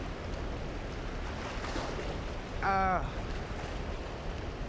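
Rushing, flooded river water running over rocks, a steady noise with wind buffeting the microphone. About three seconds in, a short pitched voice-like call sounds briefly over it.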